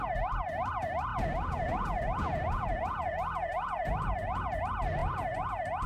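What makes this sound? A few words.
police siren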